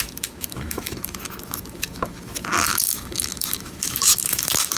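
Clear plastic packaging being picked at and peeled off a pack of batteries by hand: scattered clicks and crinkling, with a louder tearing rustle about three seconds in.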